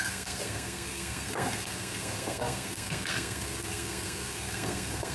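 Sliced onions and green chillies sizzling steadily in oil in a pan, with several sharp clicks scattered through.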